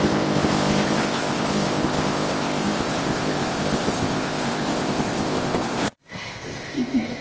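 Heavy rain and fast-flowing muddy floodwater making a steady, loud hiss. It cuts off abruptly about six seconds in, and quieter rain follows with faint, indistinct low sounds.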